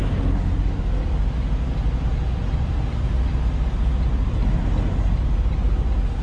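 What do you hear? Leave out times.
Semi truck's diesel engine running, heard inside the cab as the truck moves slowly.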